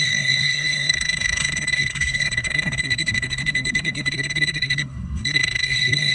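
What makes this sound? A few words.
pinpointer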